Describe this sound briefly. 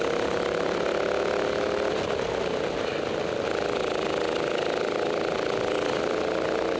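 Rental go-kart engine heard from the driver's seat.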